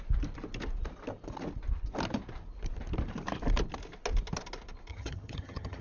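Irregular clicks, knocks and low thumps of a plastic door trim panel being handled and pushed back onto a car's front door.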